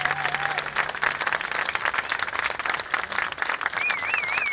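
Concert audience applauding, with dense, steady clapping. A low held note stops about one and a half seconds in, and a brief wavering high-pitched tone rises over the clapping near the end.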